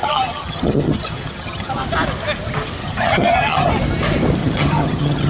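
Shouts and calls from players and onlookers at an outdoor football match over a low background rumble. A couple of dull thuds come about half a second in, and a high shout about two-thirds of the way through.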